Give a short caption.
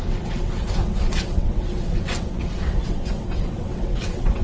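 A hand kneading coarse bulgur-and-semolina köfte dough, pressing and pushing it against a metal tray, with irregular soft scrapes and squishes.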